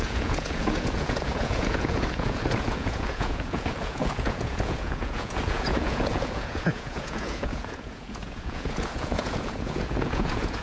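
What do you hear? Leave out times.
Mountain bike descending a trail: tyres running over dirt and the bike rattling over bumps, with wind rushing on the microphone.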